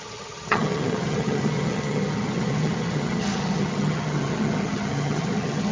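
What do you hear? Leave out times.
Robotic transfer arm of a wet-bench cleaning station running with a pulsing motor hum over a steady hiss as it lifts and carries a wafer carrier.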